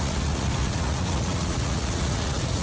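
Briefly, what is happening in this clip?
Torrential rain pouring down in a steady hiss, with a deep rumble underneath throughout.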